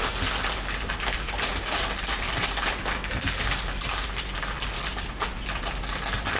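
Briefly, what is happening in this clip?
Thin plastic bag crinkling and rustling as it is handled and opened, with many small irregular clicks and crackles.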